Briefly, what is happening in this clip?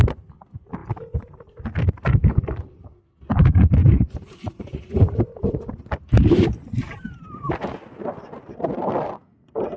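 Irregular knocks, thumps and wind buffeting while riding an electric unicycle over a dirt road, with a faint steady hum underneath.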